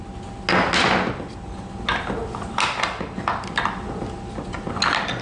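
Wooden toy pieces clacking and knocking against each other and the wooden toolbox as a toddler rummages through it: irregular sharp knocks, sometimes two or three in quick succession.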